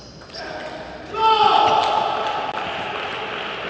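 Table tennis ball hits during a rally, then a loud shout with a falling pitch about one and a half seconds in, followed by a few seconds of clapping and cheering as the point ends.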